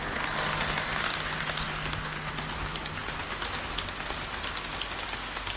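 HO-scale model diesel railcars rolling along the track: a steady rumble of small metal wheels on rail with light scattered clicks, and a low hum that fades out about two and a half seconds in.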